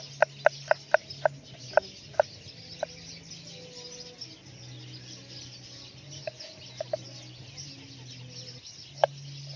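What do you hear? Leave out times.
Cleaver chopping on a wooden chopping board: sharp knocks as lemongrass is sliced.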